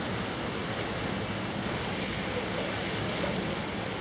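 A steady rush of water: an SUV driving slowly through standing floodwater, its tyres throwing up spray, under heavy rain.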